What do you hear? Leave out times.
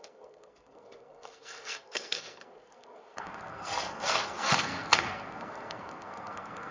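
Milwaukee cordless drill driver running in two short loud bursts, driving screws through a ribbed metal siding panel. Before the drilling there are scattered light knocks and clicks from handling the panel.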